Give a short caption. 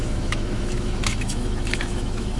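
Steady low rumble of a van's passenger cabin, with scattered clicks and rustles as the camera is handled against clothing.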